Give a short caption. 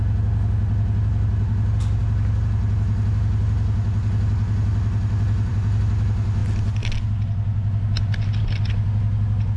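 Kawasaki Teryx4 800's V-twin engine idling steadily, with a few light clicks over the top.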